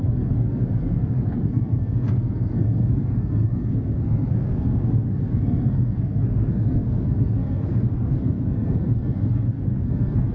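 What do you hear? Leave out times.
Steady cabin noise inside an Airbus A340-300 in flight: a low rumble of airflow and its four CFM56 turbofan engines.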